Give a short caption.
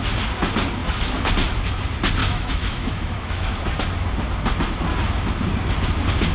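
Passenger train running at speed, heard from inside a carriage: a steady low rumble with sharp, irregular clacks of the wheels over the rail joints.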